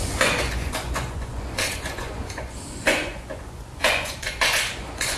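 Pressure flaking of glass on a small wooden anvil: several short, crisp crunching clicks as tiny flakes snap off the edge under the pressure tool while the piece is retouched and thinned.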